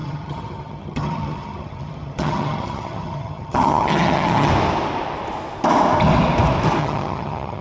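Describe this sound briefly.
Racquetball being played: the ball is struck by racquets and rebounds off the court walls in sharp, echoing smacks.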